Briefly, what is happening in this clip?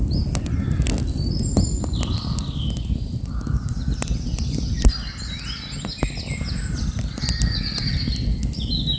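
Sausages and salami cooking on a wire grill over campfire embers.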